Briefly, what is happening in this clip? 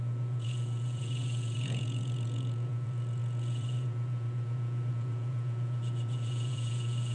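Metal lathe running with a steady low hum while the tool on the compound rest cuts a 30-degree chamfer on the spinning workpiece. The cutting comes in several stretches of higher hiss.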